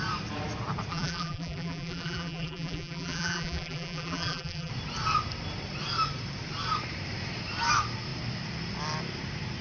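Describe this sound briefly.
Domestic ducks giving short calls, about a dozen spaced irregularly, over a steady low hum.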